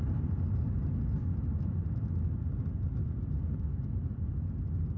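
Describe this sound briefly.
Airbus A350-900's Rolls-Royce Trent XWB engines heard from inside the cabin, spooling up to takeoff thrust.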